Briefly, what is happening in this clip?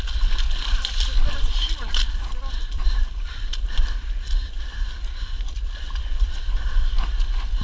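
Indistinct voices with muddy water sloshing, over a steady low rumble on the microphone.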